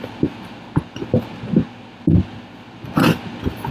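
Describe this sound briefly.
Sealed cardboard trading-card hobby boxes being pulled out of a cardboard shipping case and set down on a table: a string of irregular knocks, taps and rustles.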